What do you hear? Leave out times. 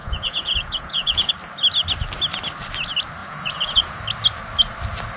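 Chicks peeping.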